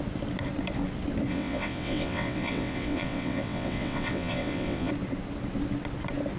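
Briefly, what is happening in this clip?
Footsteps crunching through dry fallen leaves on a woodland trail, a steady walking pace with irregular crackles and snaps.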